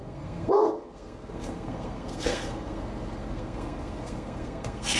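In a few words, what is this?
dog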